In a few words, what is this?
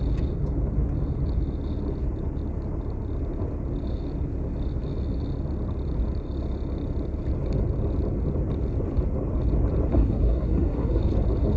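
vehicle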